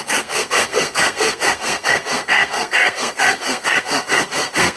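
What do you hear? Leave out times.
Breath of fire.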